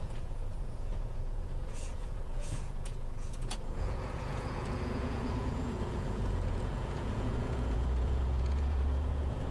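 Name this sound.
truck engine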